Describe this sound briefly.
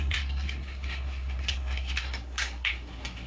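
Corrugated plastic wire loom and electrical wires rattling, clicking and scraping as they are threaded along a van's sheet-metal ceiling ribs.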